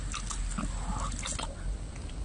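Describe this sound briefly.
Eating: crunching and tearing of food.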